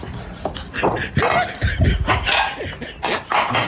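Loud chewing and mouth-smacking of a man eating a steamed meat bun, in a run of short, irregular bursts.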